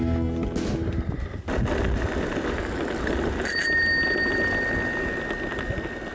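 A bicycle bell rung once, a single ding about three and a half seconds in that rings on and fades slowly over a couple of seconds.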